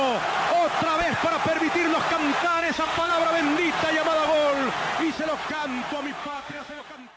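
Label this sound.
commentator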